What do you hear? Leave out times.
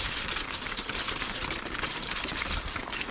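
Mountain bike riding down a rocky trail of loose stones: tyres clattering over the rocks and the bike rattling, with many small knocks over a steady low rumble.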